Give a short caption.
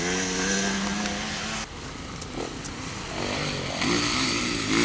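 Enduro dirt bike engines revving hard as several bikes pass in turn, each engine's pitch climbing and dropping with the throttle and gear changes.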